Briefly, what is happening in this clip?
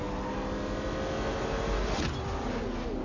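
A 1950s Ferrari sports racing car's engine cuts in suddenly and pulls hard under acceleration, its pitch climbing steadily.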